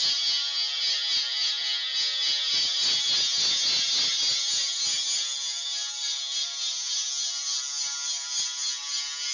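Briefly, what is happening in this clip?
Angle grinder running steadily under load, grinding down the seized steel pin that holds an old sliding-gate wheel so the wheel can be freed. A high whine with a hiss of grinding.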